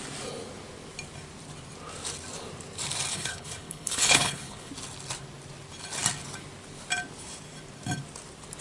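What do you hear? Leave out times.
Tableware and food being handled at a table: scattered soft clinks, taps and rustles.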